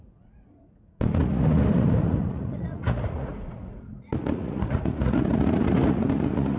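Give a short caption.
Daytime fireworks display.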